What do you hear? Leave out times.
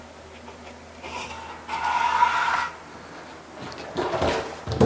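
Steel flat trowel scraping and knocking against Kerdi membrane as it is pressed into thinset, squeezing excess mortar out at the edge.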